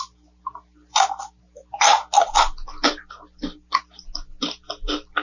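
Maltesers, chocolate-coated malted milk balls, being bitten and chewed: a few loud crunches between about one and three seconds in, then softer, quicker chewing crunches.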